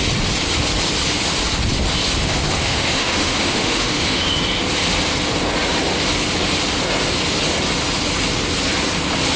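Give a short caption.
Water from a hose spraying over a bull's hide and splashing onto the rubber floor mat and concrete: a steady hiss, with a faint low hum underneath.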